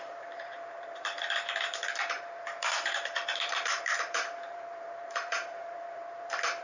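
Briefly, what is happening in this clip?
Typing on a Razer BlackWidow Lite mechanical keyboard with Razer Orange switches: runs of rapid key clicks broken by short pauses. A faint steady tone hums underneath.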